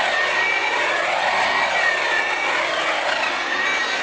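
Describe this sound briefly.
Corded electric hedge trimmer running steadily as it cuts through an evergreen hedge, a high whine that wavers slightly in pitch.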